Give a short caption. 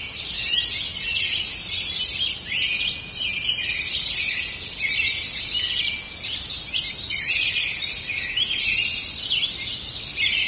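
Forest chorus of many small birds chirping and insects trilling, a dense high-pitched twittering that runs on without a break.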